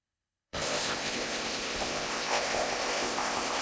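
Water churning and splashing as a mass of crowded fish thrash in a pond net: a steady rushing wash that begins suddenly under a second in and grows a little louder about halfway through.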